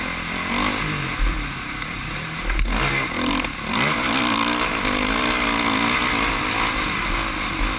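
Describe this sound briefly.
Off-road motorcycle engine revving up and easing off again and again as the throttle is worked over the course.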